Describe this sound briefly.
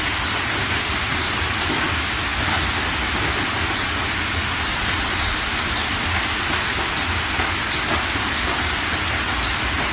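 Steady hiss of falling rain with a low rumble beneath it and scattered faint ticks.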